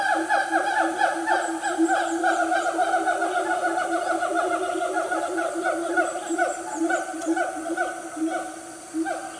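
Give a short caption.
Siamangs calling.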